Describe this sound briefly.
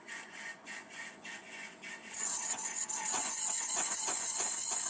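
Milling machine spindle turning a slitting saw, a steady hum with a regular pulse, running a little fast for a slitting saw.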